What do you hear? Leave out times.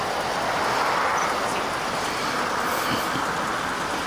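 Road traffic.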